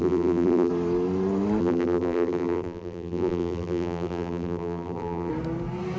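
Kawasaki ZX-25R's 250cc inline-four engine revving hard under acceleration, its pitch climbing steadily, dropping back about two and a half seconds in, then climbing again. It cuts off abruptly near the end.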